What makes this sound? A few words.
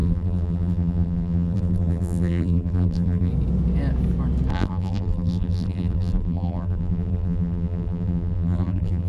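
car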